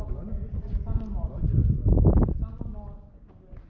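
Voices of people talking, with a few short knocks and a loud, rough burst of noise about two seconds in.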